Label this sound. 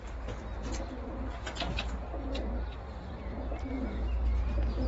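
pigeon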